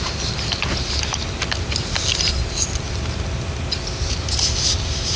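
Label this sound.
rustling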